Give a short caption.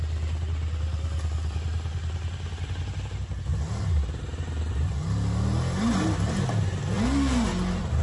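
Honda motorcycle engine idling steadily.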